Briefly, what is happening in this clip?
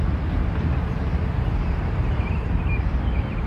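Outdoor backyard ambience.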